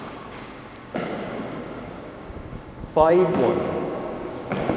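Hardball handball ball striking the court, a sharp knock about a second in and another near the end, each ringing on in the hall's echo.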